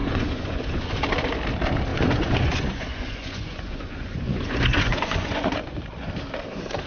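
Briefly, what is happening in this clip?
Mountain bike riding down a dirt trail: wind rushing over the microphone and tyres rolling, with frequent short clattering knocks from the bike over the bumps.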